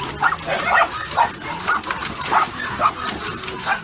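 Dogs barking in quick, short, high yips, about three a second.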